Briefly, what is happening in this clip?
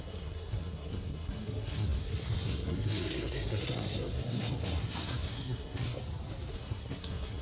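Steady low outdoor rumble.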